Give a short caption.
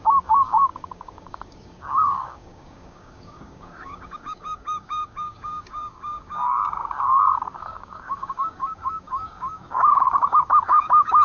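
Zebra doves (perkutut) singing: repeated phrases of rapid, staccato cooing notes, some loud and some faint, with short pauses between phrases.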